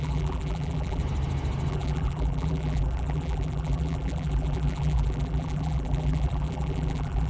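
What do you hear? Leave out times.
Helicopter in flight, heard from inside the cabin: a loud, steady low hum of the rotor and engine that holds constant without change.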